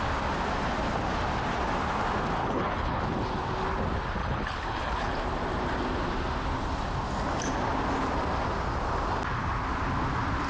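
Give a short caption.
Wind buffeting the microphone of a moving camera over steady city street traffic, with cars running close by.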